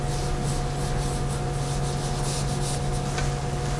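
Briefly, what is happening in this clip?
Pencil scratching on drawing paper in quick, short strokes, very faint.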